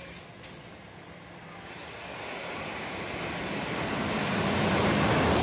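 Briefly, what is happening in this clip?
A train approaching on the main line.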